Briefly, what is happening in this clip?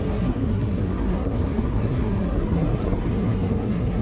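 Motorboat engine running steadily as the boat tows a parasail, with wind buffeting the microphone and the rush of the wake.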